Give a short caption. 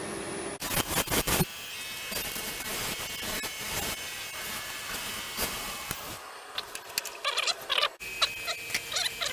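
Bowl gouge cutting a spinning sugar pine bowl blank on a wood lathe: irregular scraping, shearing cuts that come and go over a faint steady machine whine.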